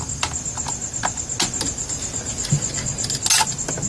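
A few light, scattered clicks and taps from a screw and circuit board being worked by hand inside a vintage Yamaha CR-2020 receiver's chassis, as the board's mounting screw is loosened. The loudest is a quick cluster of clicks near the end.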